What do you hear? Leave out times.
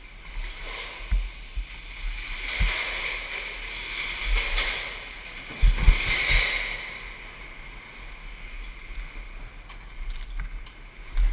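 Wind buffeting a helmet camera's microphone as a downhill mountain bike rides fast down stone stairs and over cobblestones, with the bike rattling and sharp knocks from the steps and bumps.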